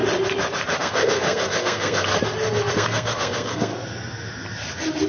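Stiff plastic-bristle scrub brush scrubbing a soaped sneaker in quick back-and-forth strokes, about eight to ten a second. It stops briefly near the end, then starts again.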